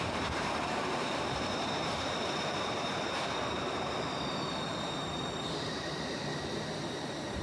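A new Stadler-built Glasgow Subway train runs into an underground platform and slows, with a dense rumble and high-pitched squealing tones from the wheels and running gear. One of the tones falls in pitch about halfway through as the train slows.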